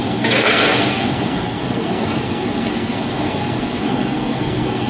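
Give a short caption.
UCR-T1650 pallet stretch wrapping machine running: the turntable drive and film carriage give a steady mechanical hum.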